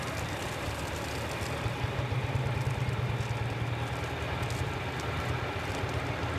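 IFA W50 fire tanker's four-cylinder diesel engine running as the truck rolls slowly past, a steady low drone that grows louder about one and a half seconds in.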